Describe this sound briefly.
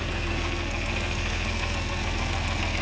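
A John Deere 4020's six-cylinder diesel engine idling steadily, with a ticking that the owner notices and cannot place.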